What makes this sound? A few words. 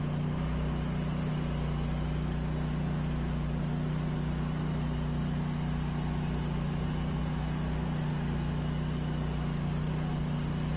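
lawn mower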